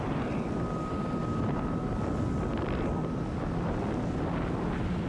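Supercharged engine of a Kawasaki Jet Ski Ultra 310 running steadily under way, mixed with heavy wind buffeting on the microphone. A faint steady whine fades out about three seconds in.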